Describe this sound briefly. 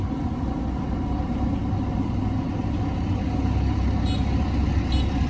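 Street-side background noise: a steady low rumble with voices in the background.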